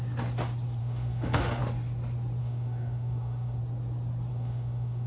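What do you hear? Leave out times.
Clothes hangers clicking and knocking on a closet rail as clothes are hung up.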